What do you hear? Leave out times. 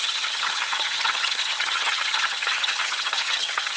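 Food deep-frying in a pan of hot oil.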